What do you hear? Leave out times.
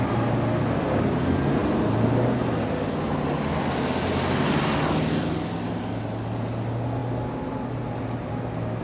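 Car engines running as cars drive through city streets, a steady low hum that changes pitch now and then. Three swells of traffic noise rise and fade as vehicles pass.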